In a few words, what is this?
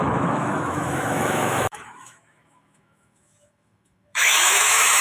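angle grinder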